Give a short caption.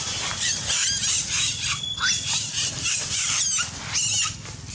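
Young macaque screaming in distress: a rapid run of high-pitched, wavering squeals as it is grabbed and chased.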